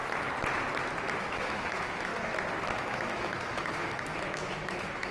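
Audience applauding, a dense patter of hand claps with a few close, sharp claps standing out at about three a second; the applause slowly thins near the end.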